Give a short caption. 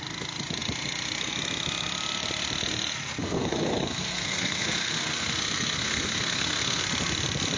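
The engine of a moving road vehicle running steadily while driving along a road, with continuous road noise.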